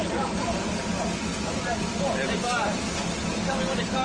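Jeep Wrangler engine running at low crawling speed over rock, under faint voices. A single sharp knock comes a little before the end.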